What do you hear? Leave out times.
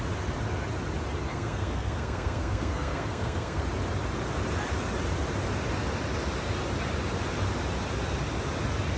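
Ocean surf as a steady, even rushing, with no distinct waves breaking.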